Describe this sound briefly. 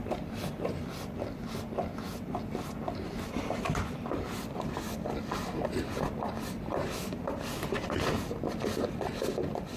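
Newfoundland dog licking and gnawing a frozen dog treat out of a small plastic pot: an irregular run of licks and sharp clicks and knocks of tongue and teeth against the plastic.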